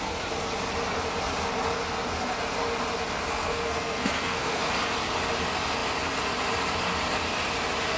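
Steady mechanical noise of bilge pumping in a ship's cargo hold, with water being sucked out of the bilge well. A steady hum joins in about half a second in.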